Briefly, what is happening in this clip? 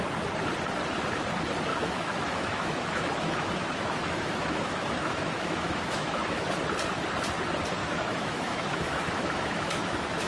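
Steady rush of stream water.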